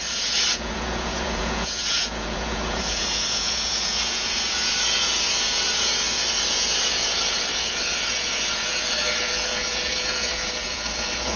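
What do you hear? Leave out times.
Wood lathe running steadily while a parting tool cuts into the spinning wooden chess piece to part off its top. The cutting comes as a hiss in stretches.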